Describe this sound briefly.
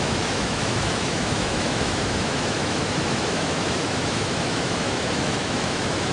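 Steady rush of a high-pressure jet of water blasting from a large dam discharge valve's outlet pipe and crashing into the water below.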